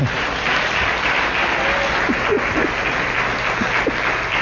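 Church congregation applauding, a dense patter of many hands clapping, with a few voices calling out over it.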